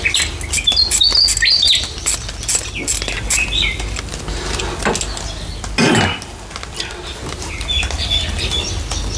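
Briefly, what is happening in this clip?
Scattered clinks and clicks of hand tools working loose the alternator mounting on a Case 580 backhoe engine, with a few bird chirps.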